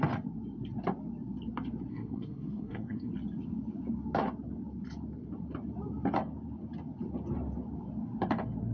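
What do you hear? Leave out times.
A kitchen knife scraping carrots and tapping against vegetables and plastic tubs of washing water, with scattered short clicks and scrapes, over a steady low rumble.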